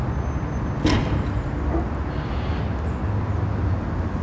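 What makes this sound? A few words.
dog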